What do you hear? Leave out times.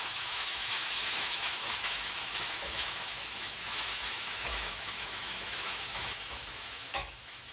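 Hot oil sizzling in two frying pans as vegetable fritters fry and water spinach is stir-fried with a spatula.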